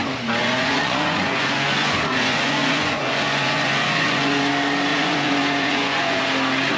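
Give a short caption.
Nissan Patrol 4WD engine working under load up a steep rock climb. It revs in several short rising and falling bursts.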